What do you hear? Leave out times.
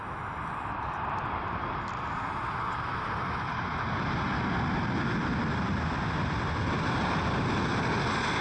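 Antonov An-124 Ruslan's four D-18T turbofan engines running loud as the freighter rolls out along the runway after landing.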